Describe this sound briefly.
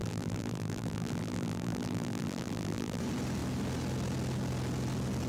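Small propeller aircraft's engine and propeller droning steadily, heard from inside the cabin in level flight.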